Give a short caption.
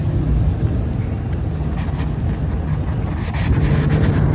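A hand stroking a tabby cat's fur close to the microphone.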